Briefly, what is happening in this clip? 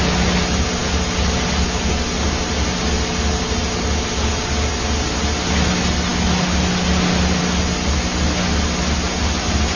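Steady helicopter noise picked up aboard the aircraft: a fast low pulsing from the rotor under an even rushing hiss, with a few steady hums from the engine.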